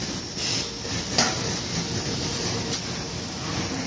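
Automated linear TIG welding machine running, its torch travelling along a tank seam under an arc: a steady, even hiss and hum. One sharp click comes about one and a half seconds in.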